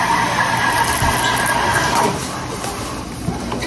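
A steady machine hiss with a held whine that falls in pitch and stops about two seconds in, leaving quieter background noise.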